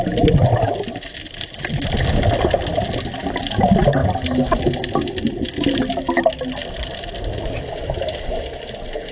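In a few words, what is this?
scuba bubbles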